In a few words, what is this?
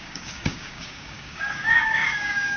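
rooster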